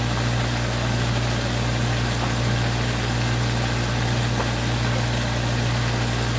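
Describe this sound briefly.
Yardlong beans and pork belly sizzling steadily in a wok over a steady low hum.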